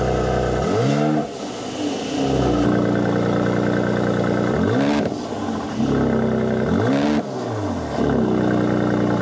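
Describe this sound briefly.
Car warning chime beeping with the ignition on.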